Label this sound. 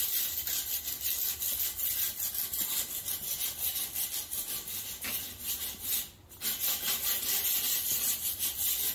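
shop vacuum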